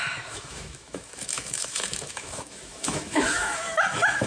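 Cardboard shipping box being handled and opened: flaps and packaging rustling, scraping and crinkling with small knocks. Near the end a woman's voice comes in, laughing.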